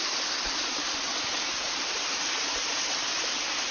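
Shallow stream water rushing steadily over concrete.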